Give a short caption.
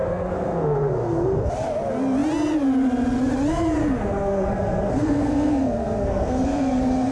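180 mm FPV racing quadcopter's brushless motors and propellers whining in flight, loud and continuous, the pitch swooping up and down with each throttle change and holding steady between them.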